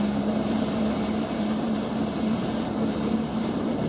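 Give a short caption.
Yamaha jet ski engine running at speed with a steady drone, over rushing water and wind noise on the microphone.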